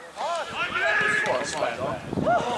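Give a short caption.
Players' voices shouting and calling across a football pitch during an attack on goal.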